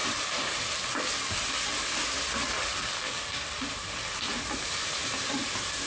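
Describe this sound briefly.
Sliced onions and green chillies sizzling in hot ghee and oil in a pressure cooker, stirred with a wooden spatula that scrapes and knocks lightly against the pot a few times.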